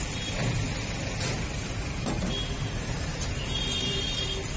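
Steady roadside traffic noise, with a couple of sharp knocks about one and two seconds in.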